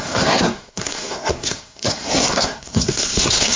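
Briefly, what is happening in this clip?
Clear plastic shrink wrap being torn and peeled off a cardboard box by hand.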